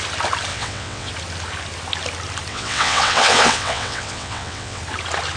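Wet cast net being hauled through a shallow pond: water trickling and dripping off the mesh, with one louder splash about three seconds in. A faint steady low hum runs underneath.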